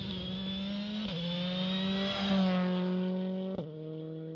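Citroën C3 R5 rally car's turbocharged four-cylinder engine running hard on a gravel stage, holding a high, nearly steady pitch with quick gear changes about a second in and again midway. The sound breaks off abruptly near the end and carries on at a lower level.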